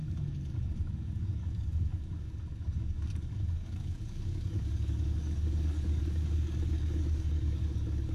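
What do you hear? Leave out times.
Cessna 172R's four-cylinder Lycoming engine running at low power with a steady low drone, heard from inside the cabin as the plane rolls along the runway.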